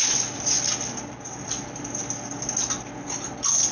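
Dry potato chips rustling and crackling as hands shift through a tubful of them, in small scattered crackles, with one louder crunch near the end.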